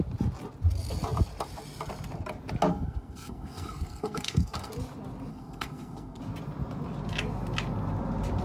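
Handling clicks and knocks, then about seven seconds in a small electric tyre inflator starts up with a steady low drone, pumping up the scooter's flat front tyre.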